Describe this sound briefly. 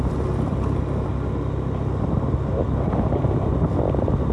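Motorcycle engine running steadily while riding, with wind noise on the microphone.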